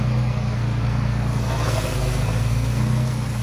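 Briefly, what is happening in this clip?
Heavy diesel engine of an earthmoving machine working under load.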